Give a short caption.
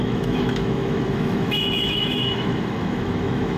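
Steady background hum.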